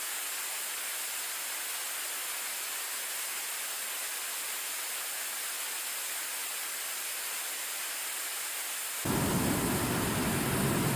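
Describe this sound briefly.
75-ton-class liquid-fuel rocket engine firing on a test stand: a loud, steady rushing noise of exhaust, even and without rhythm and with little deep rumble.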